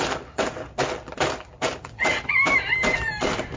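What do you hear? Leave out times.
Lump charcoal being crushed in a chicken feed bag.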